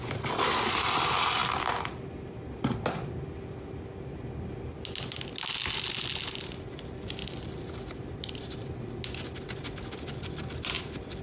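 Crushed shell top dressing poured from a small hand scoop, rattling and sliding over the potting mix and spilling onto cardboard. Two rushes of it come about a second in and about five seconds in, with a few small clicks of pieces dropping between them.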